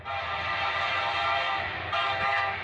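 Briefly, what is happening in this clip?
Kansas City Southern diesel freight locomotive's air horn sounding a series of long and short blasts as the train approaches. The horn is held on as the lead locomotive passes close by with loud engine and wheel rumble, and its pitch drops just as it goes past.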